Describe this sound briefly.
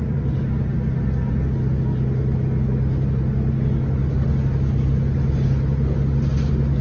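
Cummins ISL9 inline-six diesel of a 2011 Orion VII 3G transit bus running steadily while under way, a constant low engine hum.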